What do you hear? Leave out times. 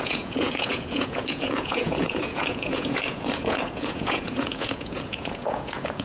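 Biting and chewing a breaded, fried mozzarella stick.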